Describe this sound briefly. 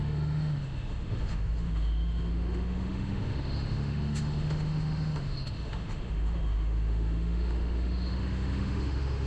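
Cummins ISX diesel engine of a 2008 Kenworth W900L semi-truck, heard from inside the cab while driving.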